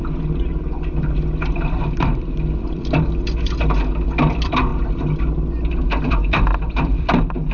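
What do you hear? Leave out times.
Boat motor running steadily at low speed, overlaid by a string of knocks, bumps and splashes as a hooked fish is netted and hauled into an aluminium boat.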